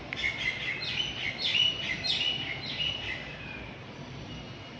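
Birds chirping faintly in the background: a quick run of short, high chirps during the first three seconds or so, over a low steady hum.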